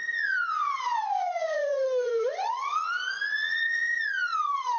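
Ambulance siren wailing, its pitch sliding slowly down and back up in a repeating cycle of about four seconds.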